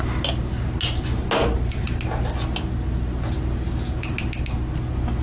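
Light clicks and taps from handling small nail-art tools, a glitter jar and a nail-tip holder: scattered single ticks, then a quick run of about five sharp clicks about four seconds in, over a faint steady low hum.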